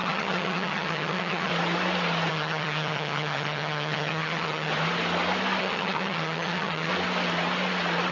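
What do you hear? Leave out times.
Shallow stream running over rocks, a steady rushing and trickling of water.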